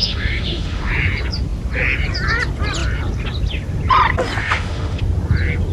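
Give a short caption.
Wild birds calling across a wetland: many short chirps and calls from several birds over a low steady rumble.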